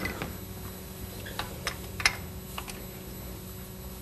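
A handful of faint, sharp clicks as hands handle small metal parts at a carburetor's fuel inlet fitting. The loudest click comes about two seconds in.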